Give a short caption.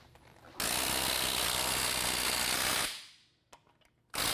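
Cordless impact wrench running the wheel's lug nuts down, in two loud bursts.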